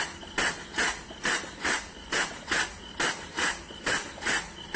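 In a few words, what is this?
air pump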